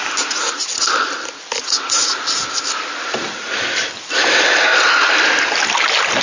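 Oars of a small rowboat dipping and pulling through lake water in uneven splashing surges, the biggest about four and a half seconds in, with a few sharp knocks from the oars in their oarlocks.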